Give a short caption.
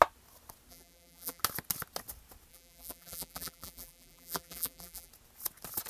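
Tarot cards being shuffled and handled.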